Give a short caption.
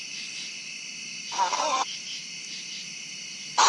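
Smartphone ghost-box app sweeping through radio audio.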